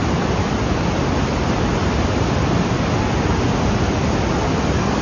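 Niagara Falls' falling water: a steady, tremendous noise, an even rush that never lets up.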